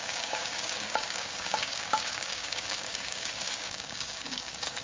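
Beaten egg sizzling as it fries in hot oil in a blackened frying pan, a steady hiss with a few sharp pops in the first two seconds.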